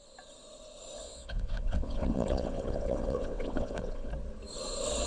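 Scuba diver breathing through a regulator underwater: a sharp hiss of an inhalation at the start, then about three seconds of rumbling exhaled bubbles, and another inhalation hiss near the end.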